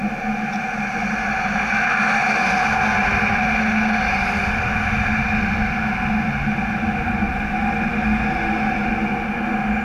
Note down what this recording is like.
The UBahn tracks here are elevated above the road. These are the vibrations in one of the massive metal supports recorded with a contact mic. Between trains not much is audible in the structure - just very minimal traffic - so I've edited to shorten the gaps. The sound is somewhat different depending on train direction. In this recording it is eastbound followed by westbound, repeated twice.